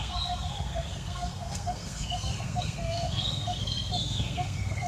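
High-pitched chirping calls that rise and fall in two short runs, over a short low note repeated evenly about twice a second and a steady low rumble.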